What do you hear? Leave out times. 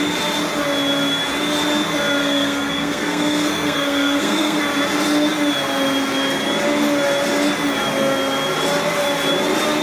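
Upright vacuum cleaner running steadily over a rug, a high whine over a lower hum, its pitch wavering slightly.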